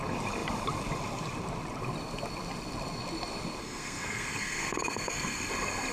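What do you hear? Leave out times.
Steady water sound.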